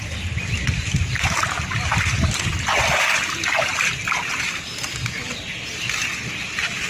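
Hands splashing and sloshing in shallow muddy water, with a run of irregular splashes in the first half, loudest about two and a half seconds in, then fainter sloshing.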